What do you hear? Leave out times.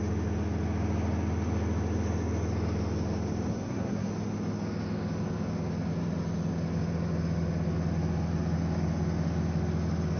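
Tractor-driven forage blower for filling a silo, running steadily at speed under the tractor's engine, a continuous low hum with a high whine over it.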